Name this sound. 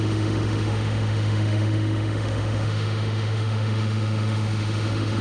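plate compactor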